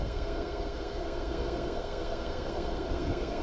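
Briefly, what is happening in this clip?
Laser welding machine running with a steady fan hum and low rumble.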